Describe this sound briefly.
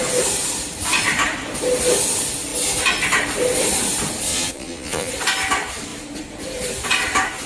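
Automatic container filling and capping machine running.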